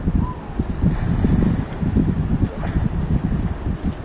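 Gusty wind buffeting the microphone, a low, uneven rumble that rises and falls in gusts.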